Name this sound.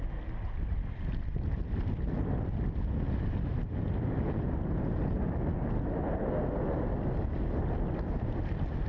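wind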